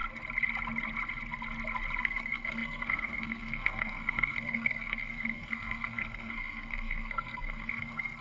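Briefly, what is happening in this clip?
Water rushing and gurgling along the hull of a Solo sailing dinghy under sail, heard from a camera mounted on the boat, with irregular low gusts of wind buffeting the microphone.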